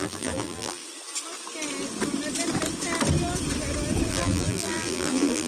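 Water hissing from a hose nozzle over a celery-packing table, with clicks and rustles of celery stalks and plastic sleeves being handled, and faint voices of workers nearby. A low rumble comes in about two and a half seconds in and lasts a couple of seconds.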